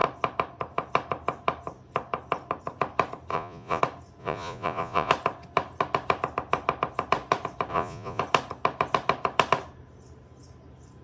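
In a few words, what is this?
cleaver chopping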